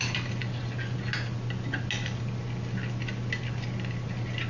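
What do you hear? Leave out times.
Metal spoon stirring a wet spice marinade of lemon juice, garlic paste and spices in a glass dish: soft scraping with scattered clinks of the spoon against the glass.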